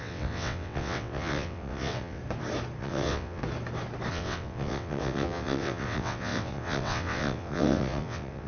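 White chalk scratching across black poster board in repeated short strokes as a line is drawn.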